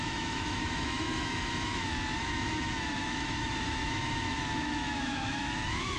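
FPV quadcopter's motors and propellers whining at a steady pitch over a rushing low noise. Near the end the pitch rises briefly, then dips and climbs back.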